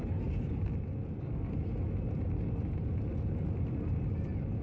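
Airbus A320 cabin noise heard over the wing: a loud, steady rumble from the jet engines and the airliner rolling along the ground.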